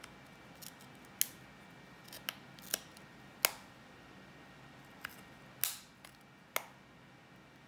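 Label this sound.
pry tool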